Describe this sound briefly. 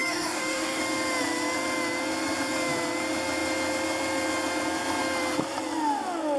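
Chainsaw mounted upright in a cutoff table, running steadily at high speed as its bar cuts through a block of ice.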